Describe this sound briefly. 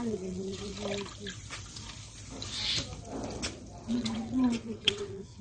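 Raw chicken pieces being washed by hand in a steel bowl of water: irregular splashing, sloshing and dripping, with scattered sharp knocks from the pieces and the metal bowls.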